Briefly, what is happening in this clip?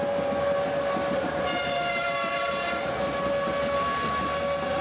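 Diesel locomotives moving slowly past at close range: engine and rail noise with steady, slowly wavering high tones throughout.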